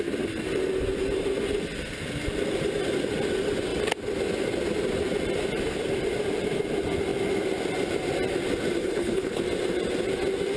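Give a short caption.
Electric go-kart motor whining steadily at speed, heard from the driver's seat.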